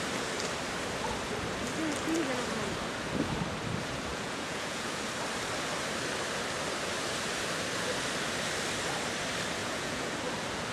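Steady rushing noise of flowing floodwater mixed with wind buffeting the microphone.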